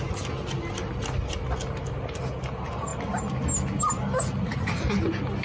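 Young puppies giving a few short, squeaky whimpers, some sliding down in pitch, bunched around the middle, over soft rustling and scuffling on a fleece mat.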